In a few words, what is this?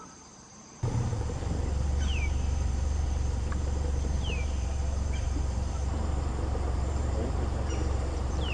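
bird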